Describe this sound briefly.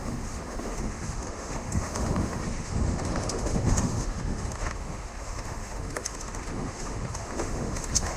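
Wind buffeting the action camera's microphone as a mountain bike rolls fast over a dirt and rock trail, with steady tyre noise and frequent light clicks and rattles from the bike over bumps.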